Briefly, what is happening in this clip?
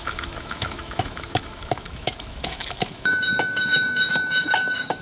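Metal pestle pounding green chillies and ginger in a metal mortar.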